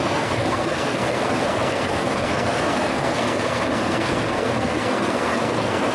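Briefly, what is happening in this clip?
Shallow stream water rushing steadily over rocks.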